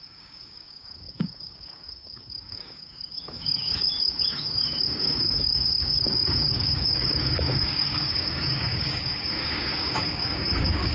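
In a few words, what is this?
cricket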